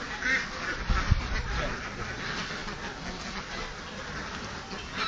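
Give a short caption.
A flock of domestic ducks quacking.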